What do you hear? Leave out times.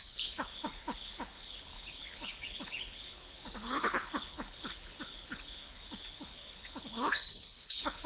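Silver pheasant calling.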